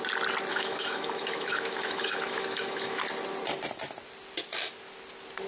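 Spoon stirring cheese into cooked egg noodles and peas in a metal pot: wet, sticky squelching with light scraping, then a few sharp knocks around three and a half seconds in. A steady low hum runs underneath.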